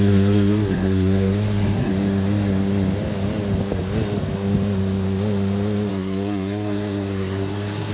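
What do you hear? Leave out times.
Can-Am Maverick X3 side-by-side's three-cylinder engine running at a steady, slightly wavering pitch as it drives through a shallow river, with water splashing from its wheels.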